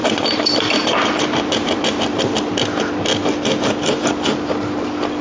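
Plastic thermostat housing on a Kia/Hyundai V6 clicking and knocking in rapid, irregular taps as it is wiggled by hand to pull it free, held by its O-ring on the centre coolant passage. A steady low hum runs underneath.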